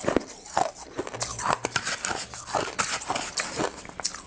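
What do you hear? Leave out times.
Mouthfuls of crushed ice being bitten and chewed: many quick, irregular crunches, one after another.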